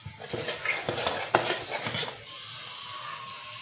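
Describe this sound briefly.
A metal ladle clinking and scraping against a metal pot as boiling milk tea is stirred and ladled.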